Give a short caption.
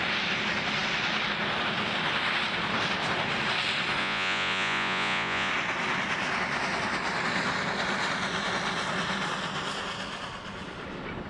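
Class NGG16 Garratt No. 153, a narrow-gauge articulated steam locomotive, working hard with a freight train.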